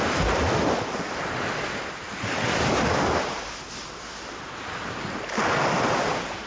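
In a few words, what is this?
ocean waves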